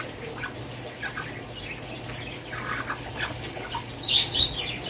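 Chewing a mouthful of soft durian flesh: small wet mouth clicks and lip smacks, a little louder about four seconds in, over a steady low hum.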